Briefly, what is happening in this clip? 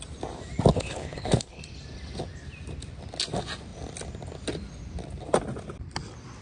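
Dry deadwood being gathered by hand: sticks and branches snapping, cracking and knocking together in irregular sharp strokes.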